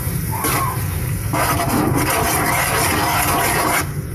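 Metal ladle stirring the pork and broth in a wok, a scraping, scratchy stir lasting about two and a half seconds and stopping abruptly, after a single light click about half a second in.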